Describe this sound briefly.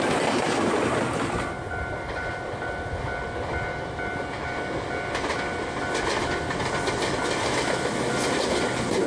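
Two-car Ryutetsu Nagareyama Line electric trains passing on the single track, wheels clattering over the rail joints.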